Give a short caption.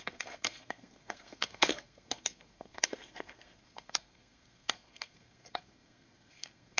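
Metallized anti-static bag crinkling and rustling as it is handled and opened, with many scattered small clicks and crackles.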